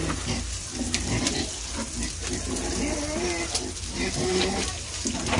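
Meat frying in a pan over a wood fire, a steady sizzle, with short low grunts from a pig coming and going over it.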